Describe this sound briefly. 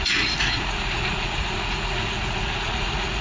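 Old cable-operated lattice-boom crawler crane's engine running steadily as it lifts a long steel frame.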